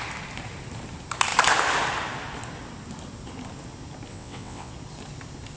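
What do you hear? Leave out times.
A group of people stepping and stomping on a wooden gym floor.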